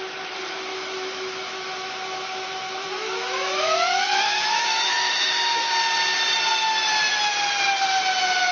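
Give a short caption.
HP DL580 Gen8 server's cooling fans whining.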